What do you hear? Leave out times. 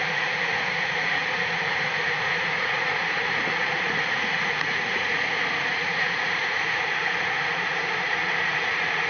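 Steady machinery hum with an even hiss, heard underwater, with several fixed tones that do not change.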